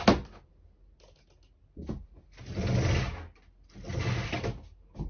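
Fabric roller blind being raised by its chain mechanism: a sharp click near the start, then two whirring, rattling runs of about a second each as the blind rolls up.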